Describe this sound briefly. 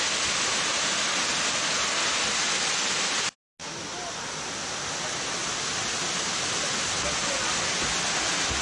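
Steady rush of water falling over the tiered cascades of Kuang Si Falls.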